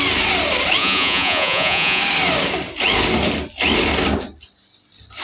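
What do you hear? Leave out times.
Electric hand drill boring into a laminate-faced wooden door for a lock, its motor pitch rising and falling as the bit bites.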